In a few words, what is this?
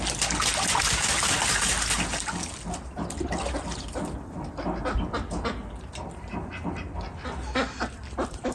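duck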